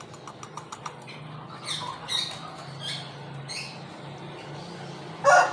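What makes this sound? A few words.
rooster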